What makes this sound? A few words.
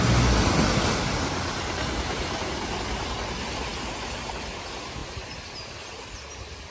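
car in water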